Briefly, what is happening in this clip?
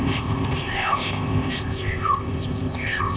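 Many short, high animal calls, some sliding up or down in pitch, scattered over a steady low hum.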